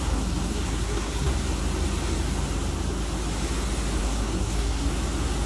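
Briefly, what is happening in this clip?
Steady, loud rumble and rush of a ship underway with a pilot boat running alongside: engine drone mixed with churning water and wind.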